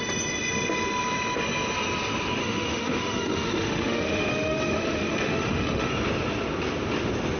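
R143 subway train pulling away from an elevated station: a steady, multi-toned electric propulsion whine after its rise in pitch, over the rumble of the wheels, with sharp clacks as the wheels cross rail joints.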